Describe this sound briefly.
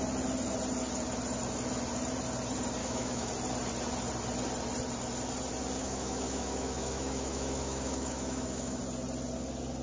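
Tractor-driven wheat thresher running steadily: a constant machine drone with a strong high hiss over it.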